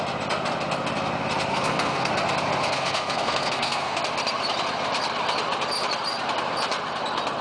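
Small engine of a ride-on miniature diesel-outline locomotive running steadily as it pulls a train of riders past. It gets louder about one and a half seconds in as the locomotive comes close, then eases slightly near the end.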